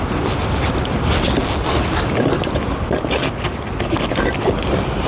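Wood campfire crackling, with a handful of sharp pops a second or so apart.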